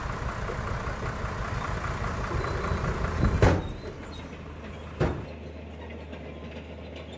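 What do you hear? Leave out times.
Komatsu D68E bulldozer running under load while it pushes soil, with repeated clanks from its tracks and blade.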